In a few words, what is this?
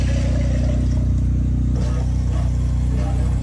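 fuel pump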